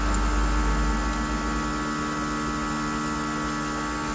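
A steady hum of several held tones over a low rumble.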